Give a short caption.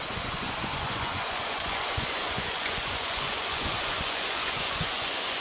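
A steady high-pitched insect trill from the summer meadow, with wind rumbling on the microphone.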